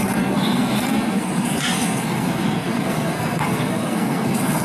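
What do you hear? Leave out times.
Scissors cutting through blouse cloth.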